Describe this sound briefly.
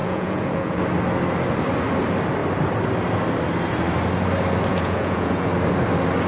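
Caterpillar 329E hydraulic excavator running under load as it digs.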